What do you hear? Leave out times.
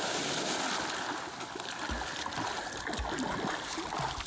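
A child jumping into a lake.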